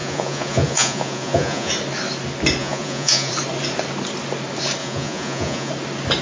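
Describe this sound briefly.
A baby eating finger food: wet mouth smacks and chewing, with scattered light taps of small fingers on a glass baking dish. A faint low hum runs underneath.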